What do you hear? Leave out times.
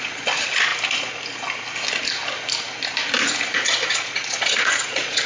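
Dog chewing and crunching raw chicken: faint, irregular wet clicks and crunches, a few louder ones scattered through.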